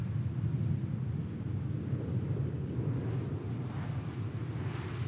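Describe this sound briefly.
Jet airliner's engines passing by.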